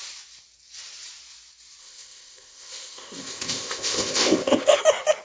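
Thin plastic shopping bag rustling as a cat paws at it and pulls it, soft at first, then loud crinkling in the second half.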